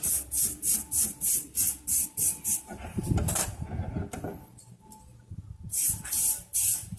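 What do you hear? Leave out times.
Bristle brush stroked quickly back and forth over a tire inflator's body, brushing on a dark coating.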